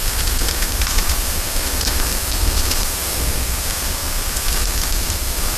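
Typing on a computer keyboard: faint, irregular key clicks over a steady low hum.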